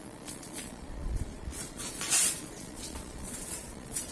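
Scissors cutting and hands tearing at the brown paper wrapping of a mailed book parcel: scattered snips and crinkling, low handling thuds about a second in, and one loud short rip a little past two seconds in.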